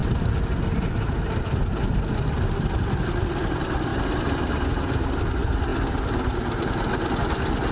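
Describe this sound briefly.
Dnepr motorcycle's freshly rebuilt flat-twin engine running steadily under way, heard from the saddle while riding through traffic. The engine is being run in after the rebuild.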